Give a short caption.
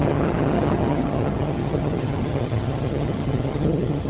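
Thunderstorm: thunder rumbling low and continuously under a steady hiss of rain.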